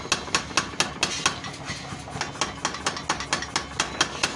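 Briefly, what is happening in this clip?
Power hammer pounding red-hot scrap steel into a trowel blank.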